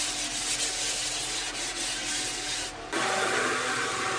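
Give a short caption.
A hand rubbing over the finished surface of a monkeypod (acacia) bowl mounted on the lathe, a soft steady rubbing with small ticks.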